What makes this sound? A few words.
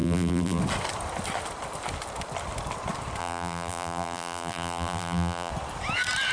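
horse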